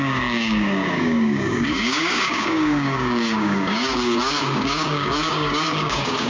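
BMW M4 convertible's twin-turbo straight-six revved several times, the pitch climbing quickly and falling away more slowly, with crackling pops from the exhaust as the revs drop.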